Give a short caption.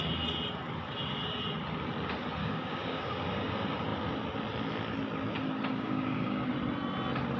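Road traffic passing a stopped motorcycle at a city intersection: the engines of cars, motorcycles and a jeepney swell and fade as they cross close by, growing louder after a quiet start.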